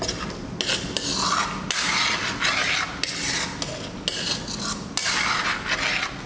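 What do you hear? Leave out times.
Metal spoon scraping around a wok, stirring thick, bubbling sambal paste in repeated rasping strokes.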